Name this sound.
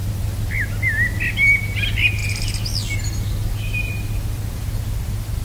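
bird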